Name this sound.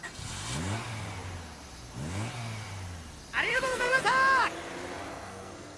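car engine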